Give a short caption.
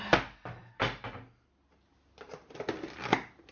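Plastic lid being put on and pressed down onto a plastic food storage tub.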